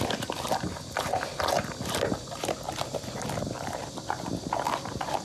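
Presa Canario (Canary mastiff) chewing a raw chicken carcass, the bones cracking in a string of irregular crunches and clicks.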